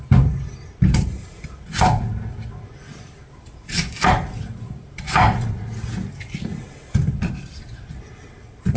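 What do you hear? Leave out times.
Knife chopping potatoes.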